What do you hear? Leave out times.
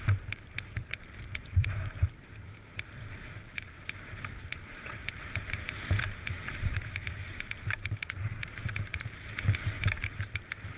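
Skis hissing and swishing through deep powder snow on a descent through trees, with frequent knocks and thumps on the body-mounted camera as the skier turns over bumps.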